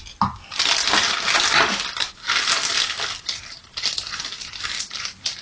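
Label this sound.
plastic bag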